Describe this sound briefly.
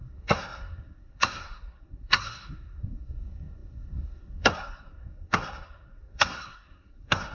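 Hammer blows on the top of a wooden post.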